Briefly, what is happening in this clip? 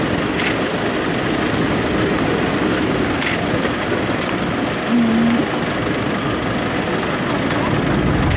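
A vehicle's engine running at idle.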